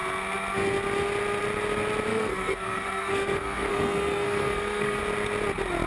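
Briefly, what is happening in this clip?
Kawasaki ZX-10R inline-four race bike on the track, heard onboard over wind rush.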